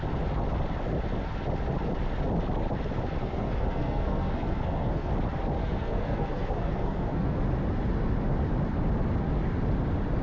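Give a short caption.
Steady wind noise buffeting the microphone of a camera riding along on a moving road bike.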